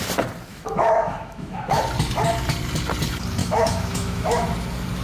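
Small dog barking in short yaps, about five times, over a steady low hum.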